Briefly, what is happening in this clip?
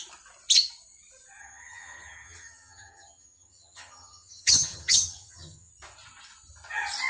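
Caged lovebirds calling.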